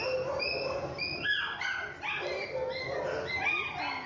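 Several kennelled shelter dogs barking and yelping without a break, short high-pitched calls at many different pitches overlapping one another.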